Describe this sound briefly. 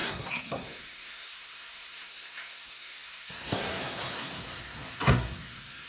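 Grouse breasts frying in butter in a hot cast iron skillet: a steady sizzle.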